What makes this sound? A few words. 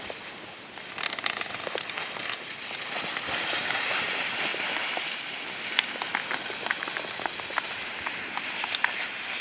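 skis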